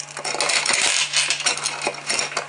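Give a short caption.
Irregular metallic clinks and rattles of steel bolts, washers and nuts being handled and fitted to an aluminium router-sled carriage and tightened with a hex key, with a few louder clattering spells. A steady low hum runs underneath.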